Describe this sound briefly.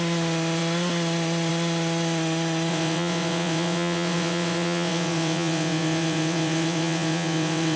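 Ported Echo 590 two-stroke chainsaw with a 42-inch bar and ripping chain milling a white oak log.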